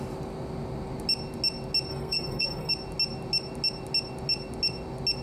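Creality CR-10 SE touchscreen beeping once for each tap on the plus button as the extrude length is stepped up: one short high beep, then a quick run of about fourteen identical beeps at roughly three a second. A steady low hum runs underneath.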